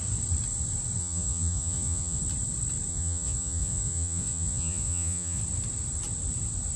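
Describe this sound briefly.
Steady high-pitched insect chorus, unbroken throughout, with scattered faint clicks and a low rumble underneath.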